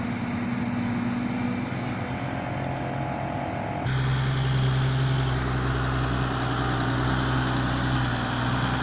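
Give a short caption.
New Holland FX58 self-propelled forage harvester chopping maize alongside a tractor: a steady machine drone with a held hum.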